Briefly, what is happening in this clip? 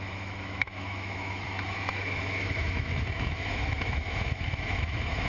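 Propeller jump plane's engine droning in the cabin.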